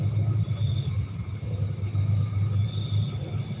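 Outdoor night ambience: a steady low rumble, with a faint high insect trill that comes and goes twice.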